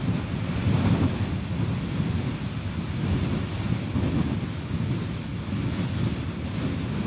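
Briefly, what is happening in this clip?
Steady rushing roar of Beehive Geyser erupting, with wind buffeting the microphone in uneven gusts.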